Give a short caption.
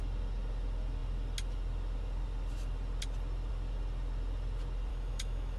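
2022 Audi SQ5 Sportback's turbocharged V6 idling with a steady low exhaust rumble.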